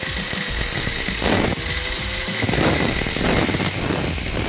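Angle grinder with an abrasive cut-off disc cutting through a steel bar. The motor's whine sags slightly as the disc bites, and a harsh, rough grinding noise builds from about one and a half seconds in.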